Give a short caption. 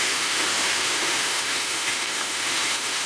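Chopped lamb liver, garlic and walnuts sizzling steadily in hot olive oil in a frying pan while being stirred, just deglazed with a shot of ouzo.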